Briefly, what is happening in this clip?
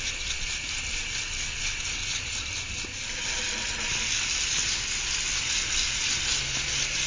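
Garden hose pistol-grip spray nozzle hissing steadily as it sprays water onto the soil and lava-rock top dressing of a potted succulent arrangement.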